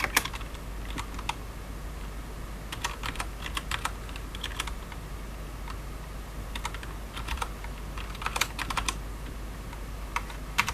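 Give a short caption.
Typing on a KBParadise V60 Mini mechanical keyboard with Cherry MX Clear switches: irregular runs of quick keystrokes with short pauses between them.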